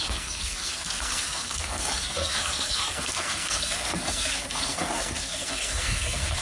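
Water spraying from a garden-hose nozzle onto a wet dog's coat and trickling into a plastic bathtub: a steady spray with small splashes and handling noises.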